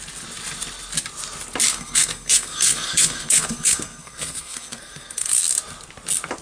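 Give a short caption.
A small screw being driven by hand into the plastic housing of a rotary hammer drill.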